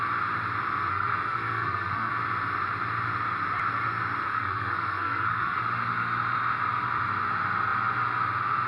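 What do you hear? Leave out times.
Sportfishing boat running fast: a steady engine drone under the rush of wind and churning wake water.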